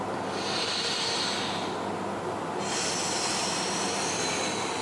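A person breathing audibly in slow, deliberate qigong breaths: one breath starting just under half a second in and lasting about a second and a half, then a longer, drawn-out breath from about two and a half seconds in, over a steady background hiss.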